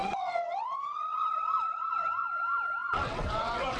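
Sirens of an approaching fire-service rescue vehicle: a fast up-and-down wail, about three cycles a second, over a steadier tone that slowly rises. The siren cuts off suddenly about three seconds in.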